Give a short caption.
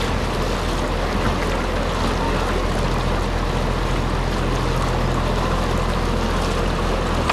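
Canal boat's motor running with a steady low hum under water wash and wind on the microphone.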